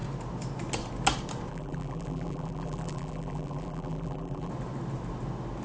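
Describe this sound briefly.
Computer keyboard typing.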